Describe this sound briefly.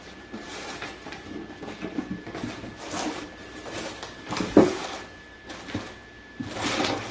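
A cat batting at and shoving a cardboard cracker box across a tile floor: scattered scrapes, rustles and knocks of cardboard.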